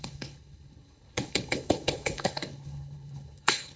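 A series of sharp clicks: one at the start, a quick run of about a dozen clicks about one and a half seconds in, and one more loud click near the end, over a faint steady low hum.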